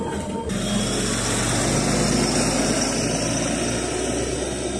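Road noise inside a moving bus, cut off abruptly less than a second in, then city buses' engines running at a stop with surrounding street traffic, a steady low hum.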